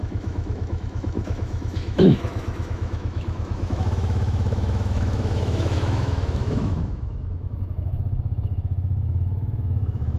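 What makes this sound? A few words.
motorcycle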